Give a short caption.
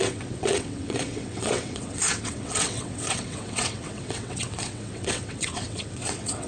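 A person chewing a mouthful of food close to the microphone. It opens with a run of sharp bites.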